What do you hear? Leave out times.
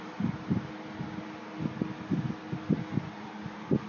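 Irregular low bumps and rubbing from a phone being moved about in the hand while filming, over a steady low hum like a fan's.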